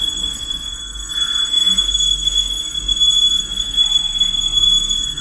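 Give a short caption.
Piezo buzzer on a 9 V battery sounding one steady, unbroken high-pitched tone, held at its quietest by a single 1 kΩ resistor in series. A few faint clicks and rustles sit under it.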